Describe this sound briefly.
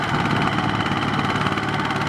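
Kubota walking tractor's single-cylinder diesel engine running steadily while the tractor is stuck in deep mud.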